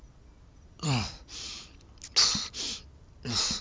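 A man's pained, heavy breathing: three gasping breaths about a second and a quarter apart, each a short falling voiced catch followed by a breathy exhale.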